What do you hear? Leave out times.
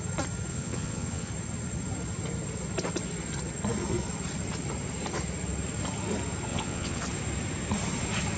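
Steady high-pitched insect drone over a constant low rumble, with scattered short clicks and snaps.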